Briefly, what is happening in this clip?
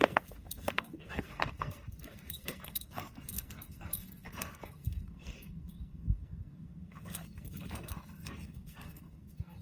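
Rottweiler–Staffordshire bull terrier cross puppy chewing and shaking a plastic drinks bottle: the plastic crackles and crunches in irregular bursts, along with the puppy's own short noises.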